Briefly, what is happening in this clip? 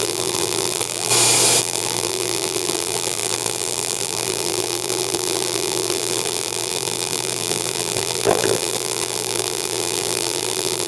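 Grizzly G0602 lathe, CNC-converted, running and cutting 2.25-inch aluminum round stock with a turning tool.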